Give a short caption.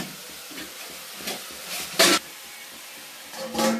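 Chopped radish leaves frying in an aluminium pan with a steady sizzle.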